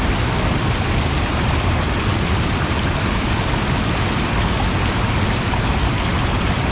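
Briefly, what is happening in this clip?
Steady rushing of flowing water, a stream or small cascade, running on evenly without a break.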